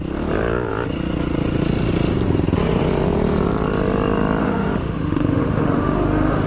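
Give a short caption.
Dirt bike engine running under throttle on a rough climb, revving up and down, with the occasional knock.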